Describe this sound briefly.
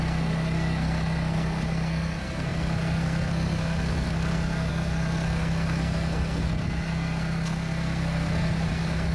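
A compact farm tractor's engine idling steadily.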